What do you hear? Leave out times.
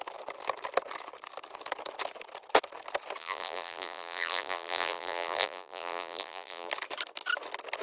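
Hard plastic centre-console trim and cup holder tray being handled and pressed into place, a busy run of small clicks, taps and scraping rubs.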